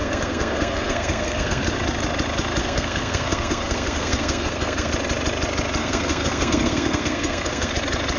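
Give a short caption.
Dirt bike engine running at low speed on a tight trail.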